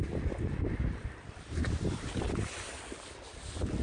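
Wind buffeting the microphone in uneven gusts: a low rumble that eases off after about halfway and swells again near the end.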